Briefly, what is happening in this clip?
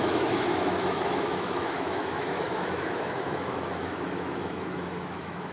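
AgustaWestland AW139 medevac helicopter flying away.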